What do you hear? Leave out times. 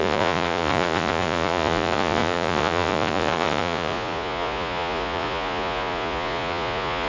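Steady rushing of water from Aira Force waterfall and its rocky beck.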